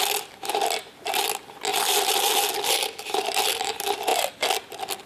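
Pieces of chewing gum rattling inside a plastic gum tub as it is shaken, in irregular bursts with short pauses.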